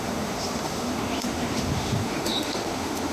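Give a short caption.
Songbirds chirping and trilling over a steady outdoor background hiss, the trills thickest in the latter half.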